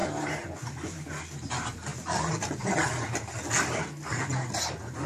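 Two Bouvier des Flandres dogs play-fighting: irregular dog vocal noises and scuffling, in quick uneven bursts.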